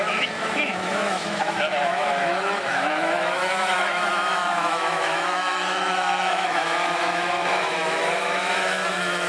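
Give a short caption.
Several 125 cc crosskart engines racing, their pitches rising and falling out of step as the karts rev up and back off through the corners, over a steady low hum.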